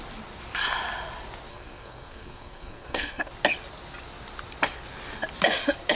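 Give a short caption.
A steady, high-pitched chorus of autumn insects.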